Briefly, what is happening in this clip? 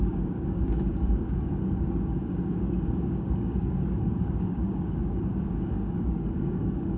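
Cabin noise of a Boeing 737-800 taxiing, heard from a window seat over the wing: the steady low rumble of its CFM56-7B engines at idle and the airframe rolling.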